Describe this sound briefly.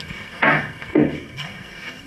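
Sharp knocks and taps on a plywood cabinet, about six in all.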